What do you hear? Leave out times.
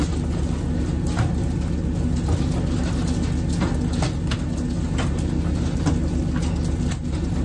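A fishing boat's diesel engine running steadily with a low hum, under scattered irregular knocks and slaps of skipjack tuna being flung aboard and landing on the deck.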